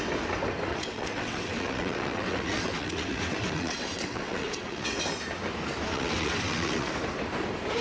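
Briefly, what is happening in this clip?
Freight train's boxcars and hopper cars rolling past close by, steel wheels clickety-clacking over the rail joints.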